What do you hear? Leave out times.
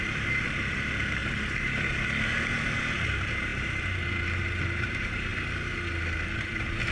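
Can-Am Outlander 450 ATV's single-cylinder Rotax engine running steadily while the quad is ridden along a dirt trail.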